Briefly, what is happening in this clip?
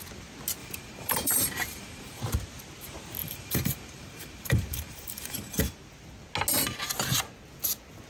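A knife and metal skewers clinking and scraping against a metal serving tray as grilled vegetables are slid off onto it: irregular sharp clicks and taps with soft plops of the food landing.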